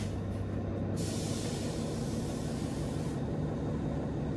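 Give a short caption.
Nova Bus LFS city bus running.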